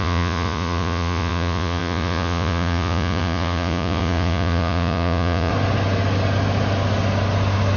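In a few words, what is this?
diesel engine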